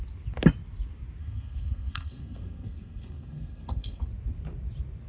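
Scattered light clicks and knocks of cutlery and dishes, with one sharper knock about half a second in.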